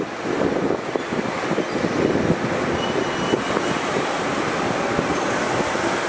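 Boeing 787 Dreamliner jet engines running at takeoff power during the takeoff roll: a steady, even rush of noise.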